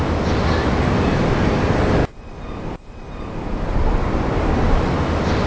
Cabo Branco, João Pessoa - Paraíba, Brésil - Cabo Branco, Spring Sunday Morning
Cabo Branco, Spring (October), Sunday morning. Recorded from my varando at ca 50 m. from Avenida Cabo Branco and seaside.
João Pessoa - Paraíba, Brazil, 28 October 2012